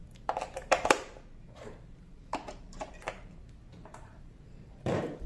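AA batteries being fitted into a plastic toy train's battery compartment: a series of sharp plastic-and-metal clicks and rattles, with a louder, duller knock of handling about four and a half seconds in.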